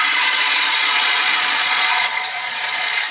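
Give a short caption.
Cordless drill running steadily with a high whine, its bit cutting into an aluminium bracket plate.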